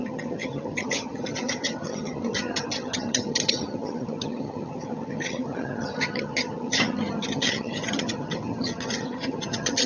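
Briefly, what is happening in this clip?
A small blade scraping and shaving the skin off a raw carrot in quick, irregular strokes, over a steady low hum.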